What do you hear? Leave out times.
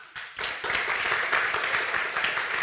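Lecture audience applauding.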